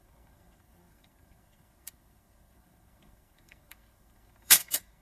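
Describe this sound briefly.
Scattered sharp mechanical clicks from a Garrard SP25 Mk II turntable's tonearm and controls as the record player is handled after the record ends.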